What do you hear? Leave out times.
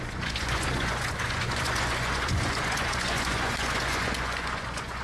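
Hail pelting stone paving and plants in a storm, a dense steady patter that swells and eases several times.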